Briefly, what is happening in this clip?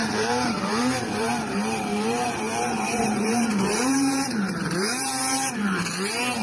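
Snowmobile engine running hard as the sled skims across open water, its pitch rising and falling over and over.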